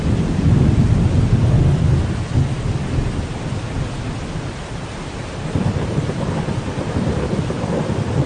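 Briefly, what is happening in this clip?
Thunderstorm: steady rain hissing throughout while rolling thunder rumbles low and long, swelling and fading several times over.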